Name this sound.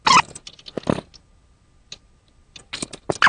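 lathe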